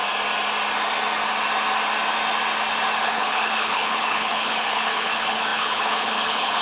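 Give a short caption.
Handheld electric heat gun switched on with a click.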